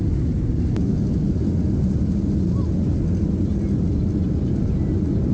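Jet airliner's engines at takeoff thrust, heard from inside the cabin: a loud, steady, low rumble as the plane takes off.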